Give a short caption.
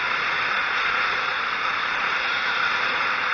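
Steady wind and road rush on a helmet-mounted camera's microphone while riding a motorcycle, with no clear engine note.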